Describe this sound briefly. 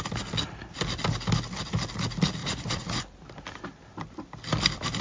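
Foam cleaning swab scrubbing rapidly against the mechanism parts of an opened Sony cassette Walkman, a fast scratchy rubbing.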